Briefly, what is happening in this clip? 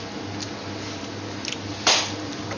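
Kitchen clatter: a few sharp clicks and knocks of utensils and dishes.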